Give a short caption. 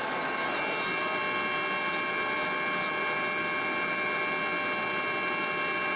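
Helicopter running steadily overhead: a constant whine at several steady pitches over an even rushing noise.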